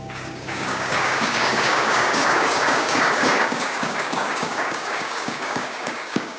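Congregation applauding. The clapping swells about half a second in and thins out to a few scattered single claps near the end.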